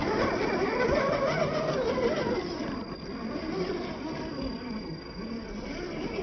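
1/10-scale RC crawler's electric motor and gear drivetrain whining, its pitch rising and falling with the throttle, lowered and drawn out by half-speed slow motion. The pitch swings highest and loudest about a half to two and a half seconds in.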